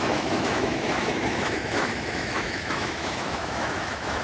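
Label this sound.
footsteps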